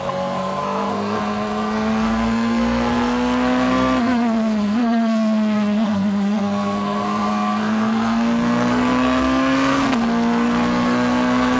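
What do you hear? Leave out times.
Formula 2 single-seater's engine at racing speed, heard onboard.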